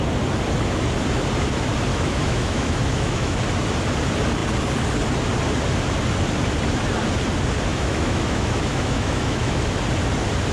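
Mountain stream rushing over boulders and small cascades: a steady, unbroken rush of water.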